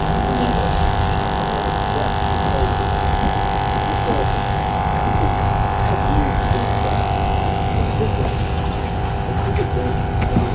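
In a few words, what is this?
hum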